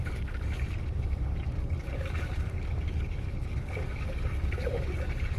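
Undiluted BMW antifreeze pouring steadily from a plastic gallon jug into a plastic coolant funnel: a continuous trickling stream of liquid.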